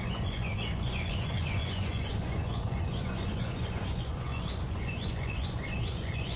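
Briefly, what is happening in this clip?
Crickets and other insects chirping steadily in a dense night chorus, a constant high trill with rapid chirps beneath it, over a low steady rumble.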